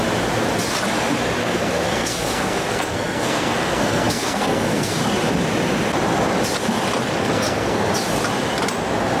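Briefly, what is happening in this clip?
Ice cream stick-bar production line running: a steady factory machine din with frequent, irregular sharp metallic clicks and clinks.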